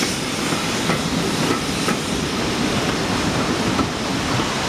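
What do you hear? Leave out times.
Steam locomotives working trains: steam hissing while the wheels clatter over the rail joints.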